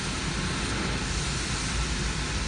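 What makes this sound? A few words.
water spray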